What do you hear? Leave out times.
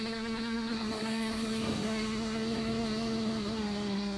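FPV quadcopter's brushless motors and propellers whining steadily as it flies, heard through the onboard camera.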